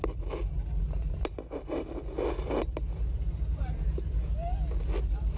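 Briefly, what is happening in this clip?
Steady low rumble of wind buffeting an action-camera microphone.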